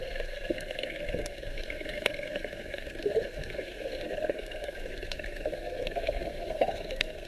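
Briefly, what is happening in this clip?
Muffled underwater water noise heard through a GoPro HERO 4 Silver's waterproof housing.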